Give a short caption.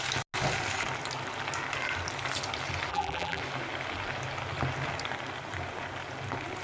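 Hot oil sizzling and crackling steadily as marinated chicken pieces deep-fry in a steel kadhai, more pieces being slid into the bubbling oil with a spoon.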